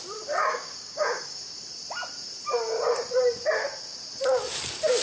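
Hunting dog baying on the trail of an armadillo, about ten barks in irregular groups over some five seconds.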